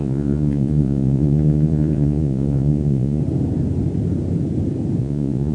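Steady low rumble of wind buffeting the microphone outdoors.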